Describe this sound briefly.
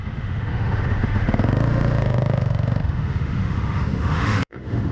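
Motocross dirt bike engines running and revving, their pitch rising and falling.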